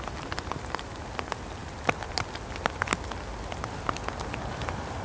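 Raindrops striking a hard surface close to the microphone, heard as irregular sharp ticks over a faint steady hiss of rain.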